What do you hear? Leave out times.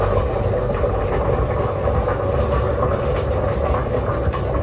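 Water and chicken broth boiling steadily in a Crockpot Express multicooker's pot on the sauté setting, with a few faint clicks.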